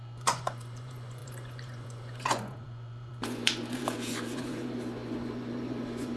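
Water from a drinking-water dispenser running into a paper cup from about three and a half seconds in, after a few sharp clicks from the cup and dispenser being handled, over a steady low hum.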